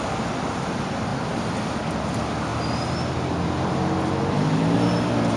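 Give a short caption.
City bus engine revving up as a bus pulls off.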